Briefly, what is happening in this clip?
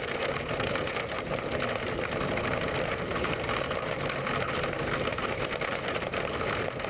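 Mini Sprint race car's engine running hard at racing speed, heard from the in-car camera: a loud, steady din with no let-up.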